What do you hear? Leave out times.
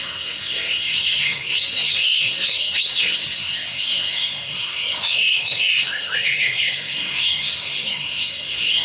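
Many caged songbirds chirping and singing at once, a dense overlapping chorus of chirps and warbles.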